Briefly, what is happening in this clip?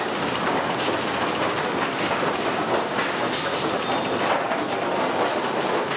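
Automatic lumber stacking machine running: a steady, dense mechanical clatter with frequent short knocks of boards and metal scattered through.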